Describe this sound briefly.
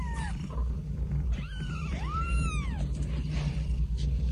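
Newborn kitten mewing: about five high, thin mews that rise and fall in pitch. The last two are the loudest, and the final one is the longest.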